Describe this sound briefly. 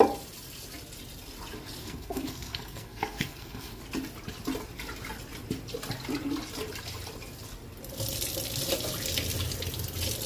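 Tap water running into an aluminium pressure cooker in a steel kitchen sink as potatoes are rinsed by hand.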